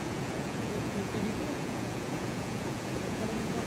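Water pouring over a small stepped weir into a shallow pool: a steady rushing.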